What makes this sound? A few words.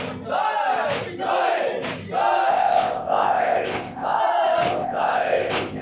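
chest beating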